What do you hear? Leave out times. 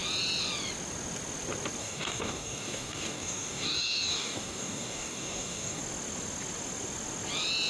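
Spotted towhee giving its contact call.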